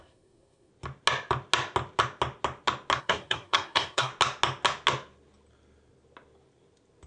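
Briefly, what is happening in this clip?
Nylon hammer tapping a stainless steel wire mesh rack against the edge of a steel bench block, bending it into a right angle.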